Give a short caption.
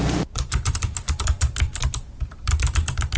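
Steady background hiss.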